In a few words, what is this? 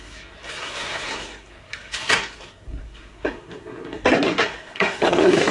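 plastic bag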